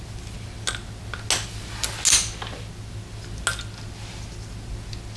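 A handful of small, sharp clicks and taps, about five spread unevenly, from hands handling a tool, its cord and the trailer wiring, over a faint steady low hum.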